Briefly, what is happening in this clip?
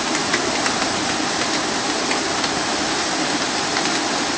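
Liquid nitrogen pouring from a dewar onto a turkey in a plastic bucket and boiling off with a steady hiss.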